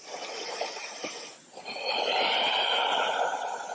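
A person breathing audibly close to the microphone: a faint breath in the first second or so, then a longer, louder breath of about two seconds.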